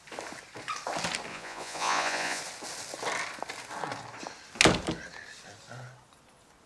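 Footsteps and clothing rustle on a tiled hallway floor, with one loud, sharp thunk about four and a half seconds in.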